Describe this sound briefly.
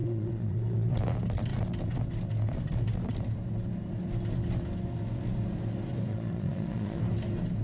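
Diesel engine of a Timbco tracked feller buncher running steadily, heard close up.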